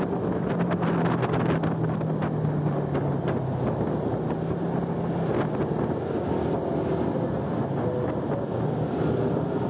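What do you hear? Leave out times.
Wind buffeting the microphone on a moving motorcycle, over the steady hum of its engine.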